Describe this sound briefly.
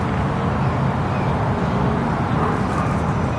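Steady outdoor background noise, with a few faint, short bird chirps now and then.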